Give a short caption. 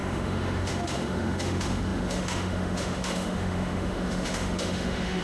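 Steady low hum of factory machinery.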